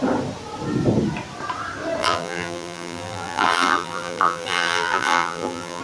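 Scattered knocks and scrapes from handling a trolley suitcase's telescoping handle tubes, with a sharp click a little over four and a half seconds in.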